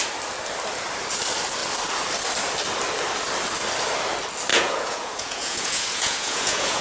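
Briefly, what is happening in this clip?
Whole fish sizzling on a wire grill over a wood fire, with a steady hiss and scattered crackles and pops from the burning wood.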